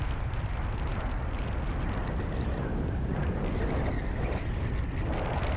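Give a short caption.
Wind buffeting the microphone in flight: a loud, steady low rumble that flutters with the airflow.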